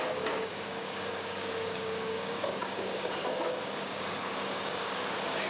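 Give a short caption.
A hydraulic demolition excavator runs with a steady engine and pump drone while its concrete crusher jaws crunch through reinforced concrete. Sharp cracks and falling debris break through now and then over a steady hiss.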